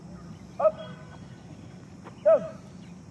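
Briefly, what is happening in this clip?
Two short shouted push-up commands ('up'.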